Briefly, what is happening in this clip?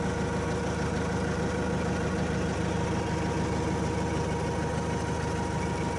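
Kubota M108S tractor's diesel engine running at raised revs.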